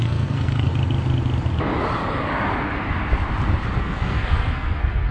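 Road traffic heard from a moving bicycle: a nearby vehicle's engine running low and steady for the first couple of seconds, then an abrupt change to a steady rush of wind and road noise.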